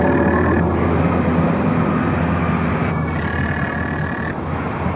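Steady low rumble of outdoor background noise with a constant low hum, and a faint high thin whine that comes in twice, briefly.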